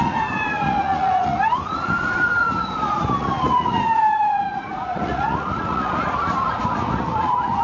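Vehicle siren wailing, its pitch rising quickly and then falling slowly, the cycle repeating about every four seconds. A low, noisy rumble runs underneath.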